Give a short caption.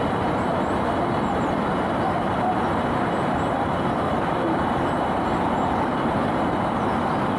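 Steady hum of distant city traffic, with a few faint high chirps now and then.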